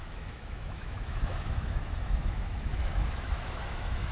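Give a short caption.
Small wind-driven waves breaking and washing onto a muddy lake shore, with wind buffeting the microphone as a low rumble.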